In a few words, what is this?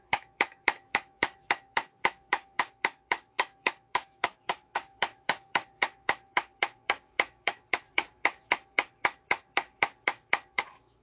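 hammer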